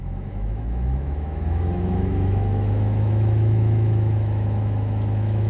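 Maruti Suzuki Ertiga diesel engine revved up from idle: its pitch and loudness rise over the first two seconds or so, then it holds steady at about 3,000 rpm. Heard from inside the cabin.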